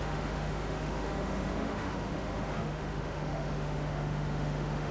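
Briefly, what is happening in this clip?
An engine running steadily.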